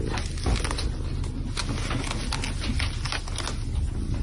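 Paper crinkling and scratching in small irregular crackles as a kitten paws at it and chews on it, over a low steady hum.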